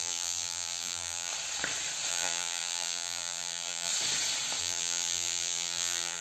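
Giant freshwater prawns (golda chingri) sizzling in hot mustard oil in an aluminium kadai. It is a steady, dense frying hiss with a few sharp crackles, as the once-fried prawns go back in for a second frying.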